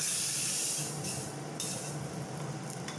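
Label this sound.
sizzling oil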